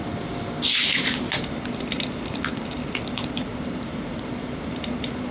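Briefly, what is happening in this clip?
Chocolate custard squelching out of a piping bag into pastry shells.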